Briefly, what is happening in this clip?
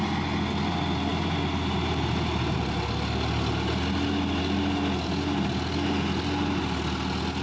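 Sonalika DI-50 RX tractor's diesel engine running steadily under load while pulling a rotary tiller through wet paddy mud.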